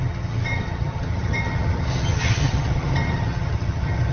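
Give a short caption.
GE AC4400 diesel-electric locomotive rolling slowly past at close range as the train starts off, its diesel engine working under load with a heavy low drone and a regular clicking.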